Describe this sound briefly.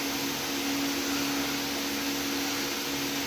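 Steady hum of a small electric motor running, with a constant tone and a faint hiss.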